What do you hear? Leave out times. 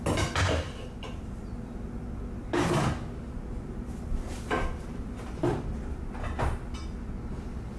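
Kitchen cabinet doors opening and shutting, with dishes being handled: about eight separate, irregular knocks and clatters.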